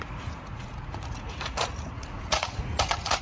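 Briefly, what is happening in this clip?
A hand mallet smashing a plastic remote-control toy car on concrete, again and again. The blows are sharp cracks coming in quick runs of several strikes.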